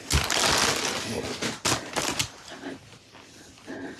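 Clear plastic garment bag crinkling as it is handled, a few sharp rustles in the first two and a half seconds, then it stops.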